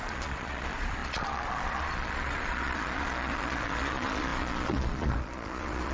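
Steady low rumble of outdoor background noise, with two short, louder low sounds in quick succession about four and a half seconds in.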